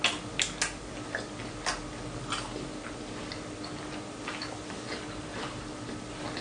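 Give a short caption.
Close-up eating sounds of crab legs and shrimp.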